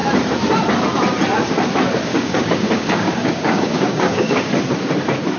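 London Underground Victoria line train running along the platform: wheels clattering over the rails in irregular sharp clicks and knocks, over a steady hiss.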